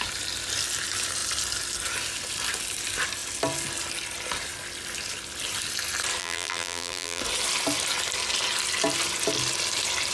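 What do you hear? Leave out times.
Raw chicken pieces sizzling in oil and fried spice paste in a nonstick pan while a plastic spatula stirs them, with irregular light knocks of the spatula against the pan.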